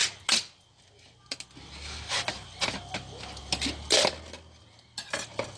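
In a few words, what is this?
knife cutting gourd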